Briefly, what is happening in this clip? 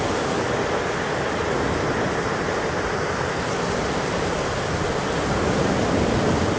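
Thunderstorm ambience: a steady, dense rain-like hiss.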